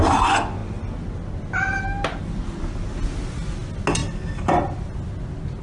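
A cat meows once about two seconds in, after a loud, harsh burst at the very start. Two sharp clacks follow a little past the midpoint as a stainless steel food bowl is set down.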